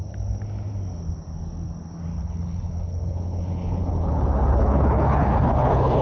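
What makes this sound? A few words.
car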